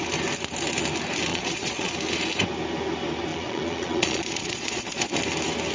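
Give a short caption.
Stick (arc) welding.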